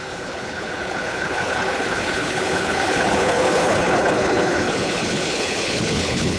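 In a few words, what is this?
freight train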